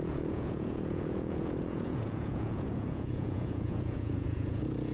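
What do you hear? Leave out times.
Single-cylinder dirt bike engine racing on a tight off-road track, revving hard and dropping back over and over as the rider rolls on and off the throttle and shifts. Rattles and scrapes from the bike run underneath.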